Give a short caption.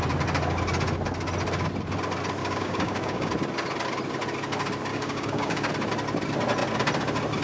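Vehicle driving on a gravel road: a steady low engine hum under continuous rumbling tyre and road noise.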